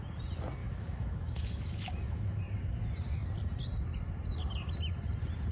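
Steady low outdoor rumble, growing louder, with small birds chirping in the background from about two seconds in. A couple of sharp clicks about one and a half seconds in.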